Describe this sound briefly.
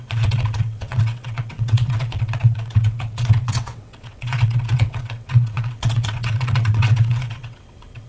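Typing on a computer keyboard.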